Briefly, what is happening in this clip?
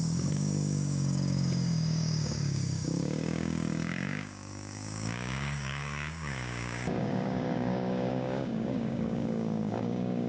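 Dirt bike engines revving up and down while being ridden, in several short clips joined by abrupt cuts.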